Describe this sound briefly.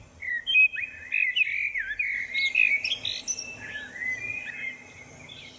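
Common blackbird singing.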